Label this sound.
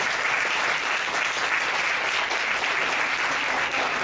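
applause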